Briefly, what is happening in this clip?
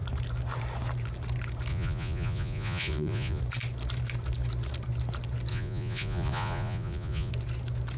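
Small dog eating soft food from a paper plate: irregular wet chewing and smacking clicks, over a steady low hum.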